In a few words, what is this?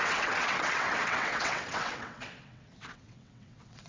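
applause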